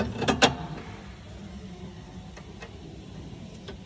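A quick cluster of sharp metallic clicks and clinks, then a few faint single clicks later: hand tools and the nut being worked onto the stud of a new front drop link.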